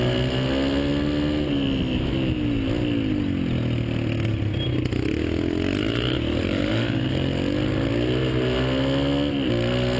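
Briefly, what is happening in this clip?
Dirt bike engine heard close up from the bike itself, revving up and dropping back again and again as the rider accelerates, shifts and rolls off through the turns.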